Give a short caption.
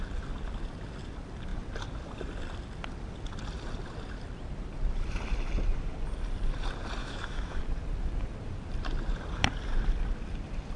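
Kayak paddle strokes.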